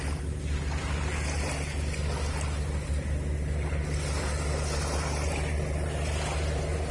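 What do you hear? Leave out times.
Steady low drone of a large ship's engines running as the cruise ship approaches, carried across the water.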